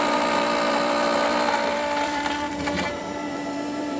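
A CNC router spindle runs steadily with a faint whine of several tones while a 1/8-inch single-flute cutter takes a light finishing climb cut in brass. Near the end the tones begin to fall in pitch.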